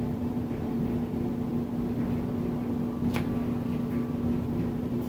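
Steady low machine hum, with a single light click about three and a half seconds in.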